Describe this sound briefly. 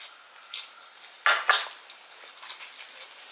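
Close-miked eating sounds: a metal spoon clicking against a small glass bowl and mouth-close chewing, coming as scattered clicks and short crackly bursts.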